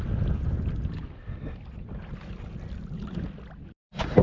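Wind buffeting the microphone in a canoe moving across a lake, a steady low rumble. It cuts off suddenly about four seconds in and is followed by a loud knock.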